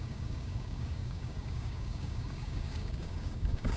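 Steady low wind rumble on the microphone over open water. About three and a half seconds in comes a brief, loud rush of noise.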